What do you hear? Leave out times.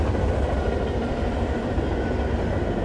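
CSX freight train's open-top hopper cars rolling past at close range, the steel wheels rumbling and clacking over the rail joints.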